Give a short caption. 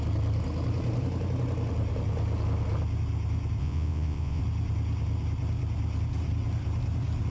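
Brand-new 3,000-horsepower drag-car engine, just fired up, running at a loud, steady idle. The fresh engine is being run in so its newly machined parts can bed in together.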